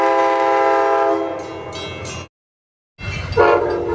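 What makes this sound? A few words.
train horn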